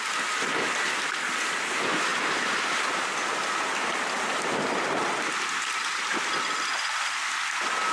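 Choppy river water splashing and lapping, a rushing noise that swells and eases every second or two, with a faint high steady tone that is clearest near the end.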